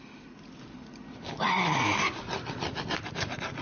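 A pizza cutter wheel rolling through a crisp, freshly baked naan pizza crust: scraping and crackling with irregular clicks as it cuts. About one and a half seconds in there is a short breathy groan.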